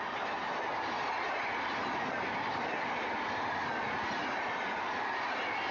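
Red passenger coaches of an express train passing at high speed close by: a steady, loud rush and clatter of wheels on rail, with a faint high whine riding over it.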